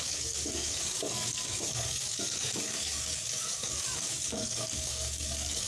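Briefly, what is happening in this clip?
Matumbo (beef tripe) sizzling as it dry-fries in a pan. A steady hiss is dotted with many small crackles and the scrape and tap of a wooden spoon stirring it.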